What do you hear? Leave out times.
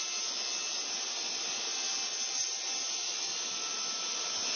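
Table saw running steadily while a sheet-stock panel is pushed through the blade along the fence.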